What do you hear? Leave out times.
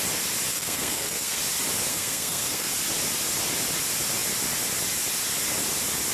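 NSW C36-class steam locomotive 3642 venting steam with a steady, loud hiss.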